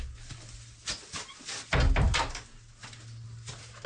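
A plastic bucket and wooden boards being handled: a cluster of clattering knocks about two seconds in, then one loud knock near the end, over a steady low hum.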